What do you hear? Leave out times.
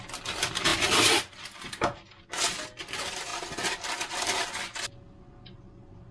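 Parchment cooking sheet being pulled from its box, torn off and laid into a metal oven tray.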